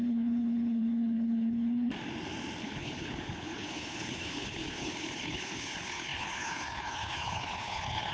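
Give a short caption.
Model gas-turbine engine of a radio-controlled turbine helicopter running at flight power: a steady high whine over rotor noise, its pitch sweeping up and down as the helicopter moves about.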